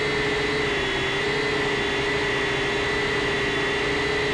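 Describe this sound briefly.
Quadcopter's electric motors and propellers whining steadily in flight, heard from the craft itself.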